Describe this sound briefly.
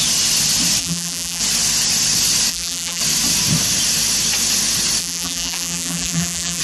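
Collated drywall screw assembly machine running: a steady hiss and a low hum.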